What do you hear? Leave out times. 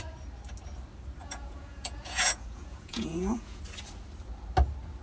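DeWalt cordless drill turning a cutter slowly into a steel pistol slide.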